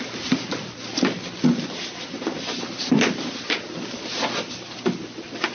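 Cardboard cremation container being folded together by hand: irregular light knocks, taps and rubs as the panels and end tabs are pressed into place, the sharpest knock about two and a half seconds in.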